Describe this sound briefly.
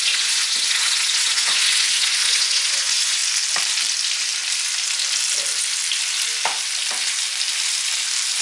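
Pitted dates sizzling in hot oil with cumin seeds and dried red chillies in a frying pan, stirred with a wooden spatula.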